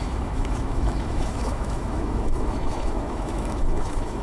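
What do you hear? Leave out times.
Wind buffeting a clip-on microphone.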